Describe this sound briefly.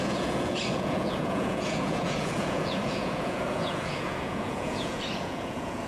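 Jet noise of an Airbus A350-900 with Rolls-Royce Trent XWB engines passing overhead on landing approach.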